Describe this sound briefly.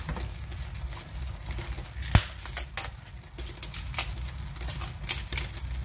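Crisp savoy cabbage leaves crinkling and tearing as the tough stalk pieces are pulled off by hand, in scattered crackles.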